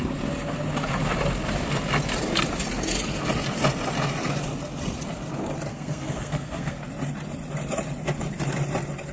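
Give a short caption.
Digger's diesel engine running steadily.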